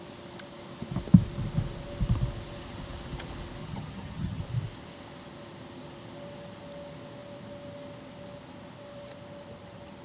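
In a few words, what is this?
rattling antlers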